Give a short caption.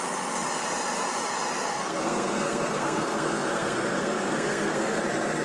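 Steady hissing, whirring machine noise from shock absorber fabrication work. The pitch and character change abruptly several times.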